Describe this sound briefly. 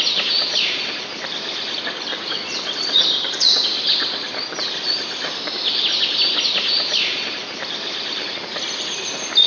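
Birds singing and calling: many short, overlapping high chirps and trills that come and go throughout.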